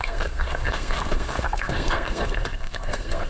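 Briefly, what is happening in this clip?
Close-miked eating sounds: a frozen yellow ice cream bar being bitten and chewed, with many short wet mouth clicks and smacks.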